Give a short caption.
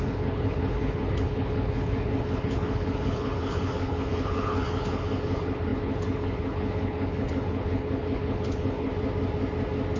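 Diesel locomotive idling with a steady hum.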